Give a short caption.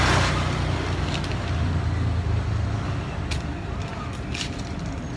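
Low rumble of motor vehicle traffic.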